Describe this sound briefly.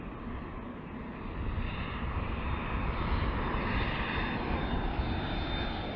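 McDonnell Douglas MD-80-series jetliner on landing approach passing close by.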